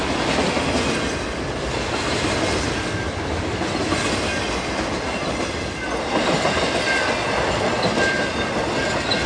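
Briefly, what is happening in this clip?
Cars of an intermodal freight train rolling past at speed, the wheels clattering rhythmically over the rails, with a faint steady high tone above the rumble.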